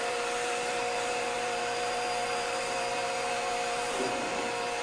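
Vacuum cleaner running steadily, drawing air through the Hurricane Lint Lizard's narrow hose down a clothes dryer's lint-trap slot. The rush of air carries a constant whine.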